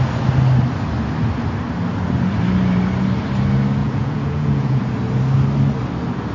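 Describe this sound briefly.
Street traffic: cars driving through an intersection.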